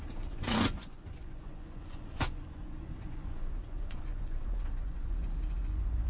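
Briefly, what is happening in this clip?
Inside a heavy truck's cab while driving: steady engine and road rumble, with a few sharp knocks or rattles.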